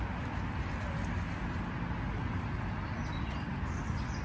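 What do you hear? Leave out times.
Steady outdoor background rumble and hiss.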